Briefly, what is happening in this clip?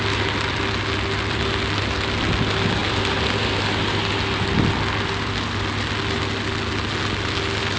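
Steady rain falling, an even hiss with a low hum underneath.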